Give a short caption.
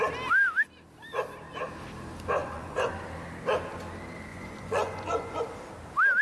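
Korean Jindo dog barking in a string of short single barks.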